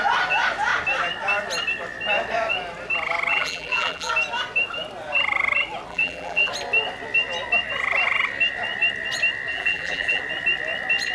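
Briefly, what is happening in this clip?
A chorus of frogs calling from a pond.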